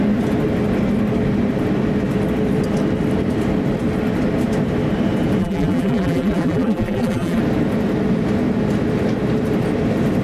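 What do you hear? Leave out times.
Airbus A350-900 cabin noise while taxiing: the Rolls-Royce Trent XWB engines at low taxi thrust and the cabin air give a steady hum with a couple of held low tones.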